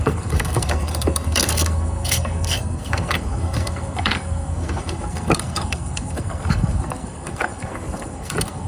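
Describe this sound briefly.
Electrical wires being handled and twisted apart by hand inside a boat-lift control box: scattered light clicks and rattles of wire, plastic and metal.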